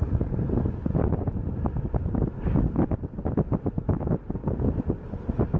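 Wind buffeting the camera microphone in uneven gusts: a low rumble with many short, irregular crackles.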